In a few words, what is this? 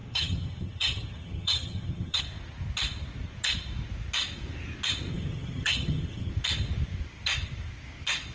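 tapping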